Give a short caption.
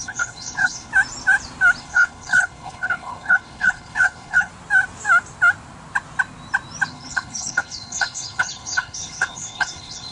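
Wild turkey calling.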